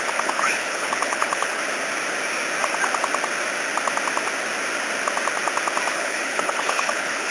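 Waterfall pouring steadily over rock into a pool, with short runs of rapid clicking, about ten clicks a second, coming every second or so.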